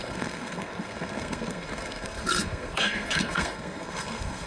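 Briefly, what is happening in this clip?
Shallow stream running over stones.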